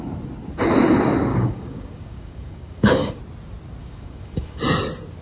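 Sleeping dog making three noisy breaths in her sleep: a longer sigh about half a second in, a short sharp snort about two and a half seconds in, and another near the end, loud enough that she nearly wakes herself up.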